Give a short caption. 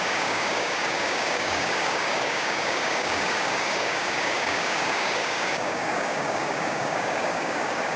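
Swollen, muddy river after rain, rushing fast over rocks: a steady rush of water.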